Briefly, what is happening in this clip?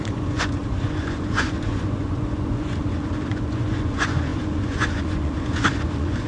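Steady low room hum with scattered light clicks and knocks from a handheld phone being handled close to the microphone.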